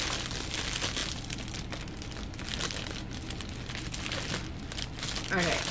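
Clear plastic wrapping crinkling unevenly as it is pulled and worked open by hand.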